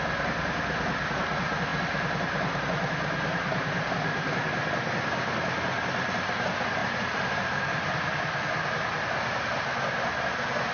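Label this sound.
motorcycle engine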